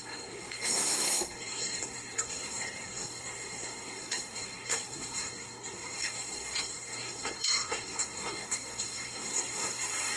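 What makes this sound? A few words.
eating noodles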